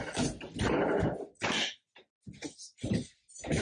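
Irregular rustling and shuffling: a cotton shirt handled and feet moving on a hardwood floor, in a few bursts that grow fainter after the first two seconds.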